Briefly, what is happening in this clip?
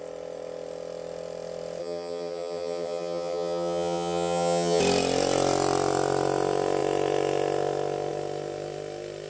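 Historic motorcycle engine approaching from a distance and riding close past.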